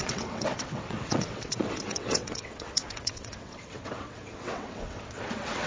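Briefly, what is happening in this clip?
Kittens scratching and digging in cat litter in a plastic litter box: irregular faint scratchy clicks and rustles of granules.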